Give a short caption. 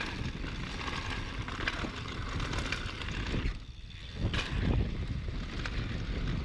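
Wind rushing over the microphone and tyres rumbling down a dirt downhill mountain-bike trail at speed.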